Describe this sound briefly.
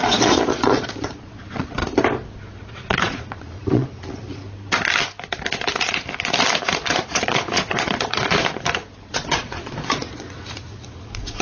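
Crinkling and rustling of a foil Playmobil Figures blind bag being torn open and handled, with a dense run of irregular crackles and small clicks.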